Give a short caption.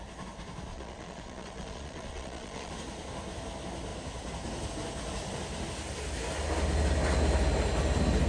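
Steam locomotive Clan Line, a rebuilt Southern Railway Merchant Navy class Pacific, approaching and passing with a train of Pullman coaches.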